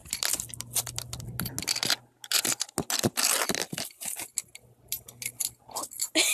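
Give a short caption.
Handling noise from a phone being moved about.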